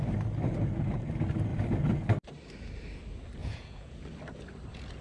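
Small plastic boat being launched: a loud rough scraping of the hull over the slipway for about two and a half seconds, then, after a cut, the boat afloat with quieter water and wind noise and a few light knocks inside the hull.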